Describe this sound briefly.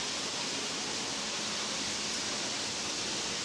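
Steady, loud hiss of factory noise from a meat-canning production line, with machinery running continuously and no distinct strokes or pauses.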